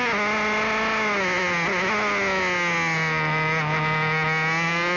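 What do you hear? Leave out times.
Formula Renault 2.0 single-seater's engine at racing speed, heard onboard from the cockpit.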